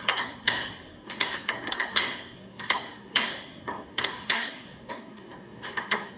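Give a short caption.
Metal clinks and clicks from a wrench turning the nut on a homemade threaded-insert setting tool (a bent 1/4-inch bolt, a flat steel plate and a nut) as it draws a threaded nut insert tight into the steel shroud bracket.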